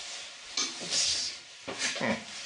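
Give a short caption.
Rope being pulled through a tie and sliding over itself: a series of short rasping swishes.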